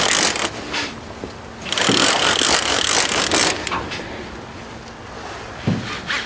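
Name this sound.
fishing reel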